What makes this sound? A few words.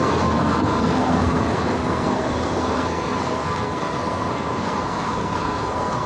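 car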